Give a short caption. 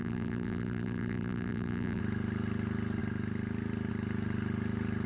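Suzuki Burgman 650's parallel-twin engine, freshly started, idling steadily through an aftermarket Arrow exhaust silencer.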